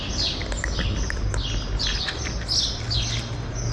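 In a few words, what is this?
bird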